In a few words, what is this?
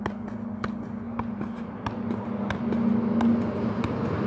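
football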